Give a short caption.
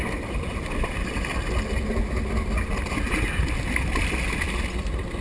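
Steady low rumble of wind and water noise aboard a boat at sea.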